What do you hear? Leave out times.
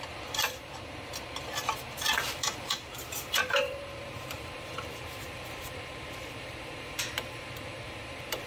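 Scattered metal clinks and clatters of a sheet-metal air cleaner base plate and its hardware being handled and lifted off a mower engine's carburetor.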